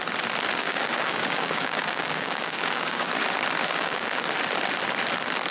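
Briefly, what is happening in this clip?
Steady spring rain falling on a camping shelter's fabric, an even, unbroken hiss dense with fine drop impacts.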